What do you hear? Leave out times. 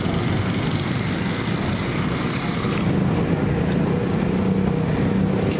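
Steady din of road traffic, with a low hum running under it and a few faint clicks.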